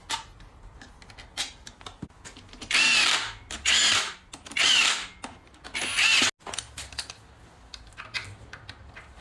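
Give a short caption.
Cordless power driver running in the valve-body bolts on an automatic transmission, in a few short bursts.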